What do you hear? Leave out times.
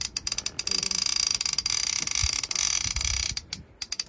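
Fishing reel ratcheting rapidly as a heavy fish pulls line against the drag.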